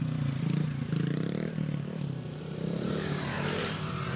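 Mini bike engine revving up and down as the bike is held up on its rear wheel in a wheelie, the pitch rising and falling several times.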